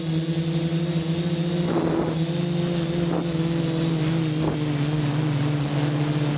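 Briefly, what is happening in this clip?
DJI F450 quadcopter's motors and propellers buzzing steadily in flight, heard close up from the camera on the frame, the pitch wavering slightly with throttle. A thin, steady high whine sits above the buzz.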